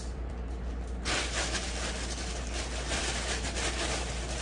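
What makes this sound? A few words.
mushroom handling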